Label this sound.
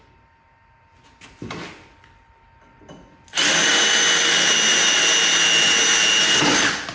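power drill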